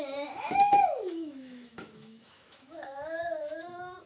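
A young child's wordless vocalizing: a long call that rises and then slides down in pitch, followed by wavering babbling.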